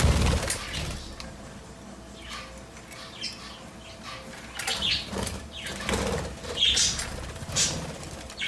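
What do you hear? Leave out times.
Budgerigars bathing in a hand-held bowl of water.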